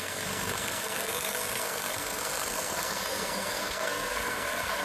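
Small two-stroke outboard motor, a 1978 2 hp Johnson, running steadily at an even pitch.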